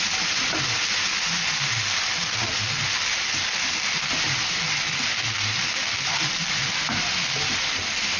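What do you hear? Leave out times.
Prawn fried rice with broccoli sizzling steadily in a non-stick frying pan while a wooden spatula stirs and turns it, with scattered knocks and scrapes of the spatula against the pan.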